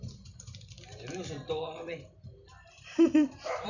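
Indistinct chatter of several people in a small room, with a short, loud two-part sound about three seconds in.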